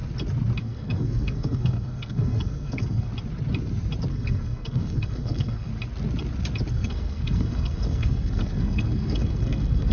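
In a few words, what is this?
car interior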